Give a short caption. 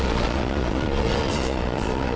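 Freight train cars rolling past close by.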